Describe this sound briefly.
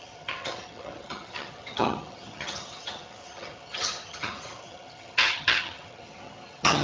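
Wheel nuts being undone with a hand wrench to remove a car's front wheel: irregular metallic clicks and clinks of the wrench and loose nuts.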